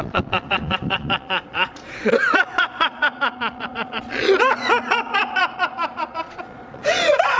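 A man laughing maniacally in rapid, evenly spaced bursts of 'ha', about six a second at first. The laughter swings up and down in pitch and ends in a loud drawn-out burst near the end.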